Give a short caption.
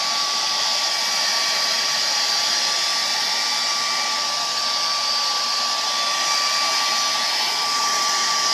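Hair dryer running steadily: a rush of air with a thin, steady whine, blowing on a wet kitten after its bath.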